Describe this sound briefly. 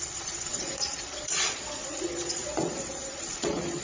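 Spring onion and gram-flour batter sizzling in hot oil in a steel kadhai on low flame, with a slotted spoon stirring and lightly clinking against the pan.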